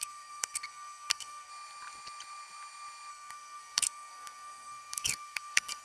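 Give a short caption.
Scattered short scratchy rasps and light clicks from hands sprinkling salt over raw veal sweetbreads and rubbing it in on plastic cutting boards. A faint steady thin tone sits underneath.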